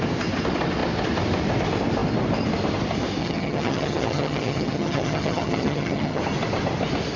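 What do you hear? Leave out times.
A JR Freight EF210 electric locomotive comes past.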